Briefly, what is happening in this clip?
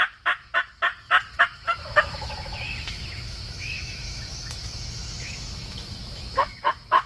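Turkey yelping.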